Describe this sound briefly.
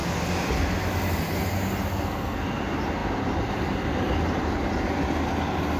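Freight train's empty auto rack cars rolling past, a steady rumble of steel wheels on rail with some clickety-clack.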